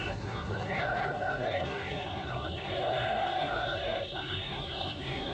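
A crowd of protesters shouting slogans together, the same short phrases repeated over and over in loud, overlapping voices.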